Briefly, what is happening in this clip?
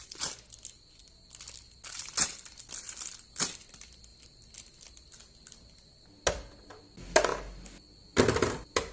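Thin clear plastic bags crinkling and crackling in irregular bursts as small Beyblade parts are unwrapped by hand.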